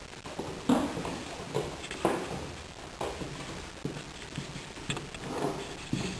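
Angora rabbit hopping across a hard floor: soft, irregular thumps and taps of its feet, roughly one a second.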